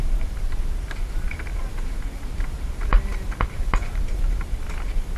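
Sharp wooden creaks and knocks from a howdah bench shifting under its riders as the elephant walks, three close together about three seconds in, over a low steady rumble.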